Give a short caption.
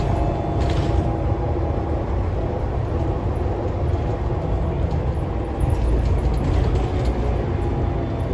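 Interior ride sound of a Scania K320UA articulated city bus under way: a steady low engine and drivetrain rumble with whining tones over it, and a few knocks and rattles from the body.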